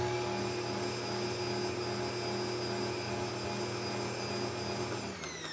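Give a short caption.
Bosch Compact Kitchen Machine stand mixer running with its wire whisk beating cake batter: a steady motor whine.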